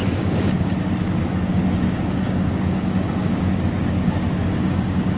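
A steady low mechanical hum, an engine or machine running at an even pace, with no change in pitch.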